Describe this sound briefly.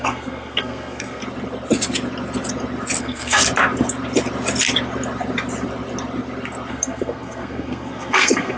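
Close-miked eating of ice cream from a spoon: wet, squishy mouth sounds and smacks in short scattered bursts.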